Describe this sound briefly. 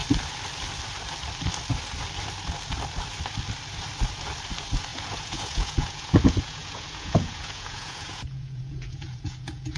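Food sizzling as it fries in hot oil in a pan, with scattered clicks and knocks of a utensil against the pan over a low steady hum.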